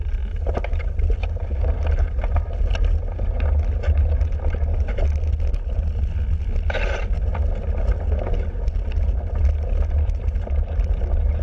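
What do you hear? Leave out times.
Wind buffeting the microphone of a handlebar-mounted camera on a cyclocross bike, over the rumble and small rattles of the bike riding across rough, muddy grass.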